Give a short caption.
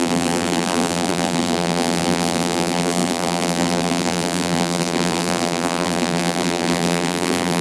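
Air-bubble vegetable washing machine running: a steady, loud rush of water churned by air bubbles in its tank, over the rumble and rattle of the machine and its conveyor.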